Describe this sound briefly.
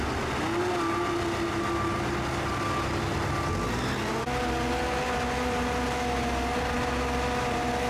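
Crawler bulldozer diesel engines running hard under load while a dozer works to push a mud-bogged bulldozer free.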